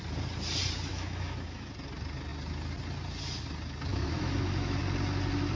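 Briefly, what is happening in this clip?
Heavy log-loaded army-style truck's engine running at low revs.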